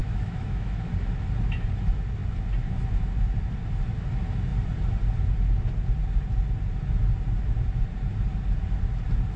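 Steady low rumble of tyre and road noise inside the cabin of an electric 2023 Tesla Model 3 RWD rolling slowly, with a faint steady hum above it.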